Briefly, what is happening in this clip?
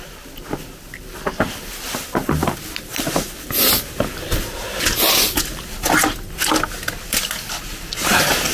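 Footsteps crunching over snow and rubble, an irregular string of short crunches and knocks.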